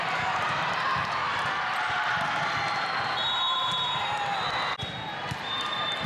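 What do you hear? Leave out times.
Volleyball match in a large gym: many voices of players and spectators calling and talking, with occasional ball hits and short high squeaks of court shoes.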